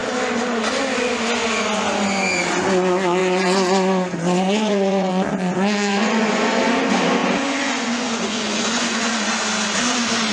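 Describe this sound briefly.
Rally car engines driven hard on a stage, the revs repeatedly climbing and dropping back through gear changes and lifts for corners.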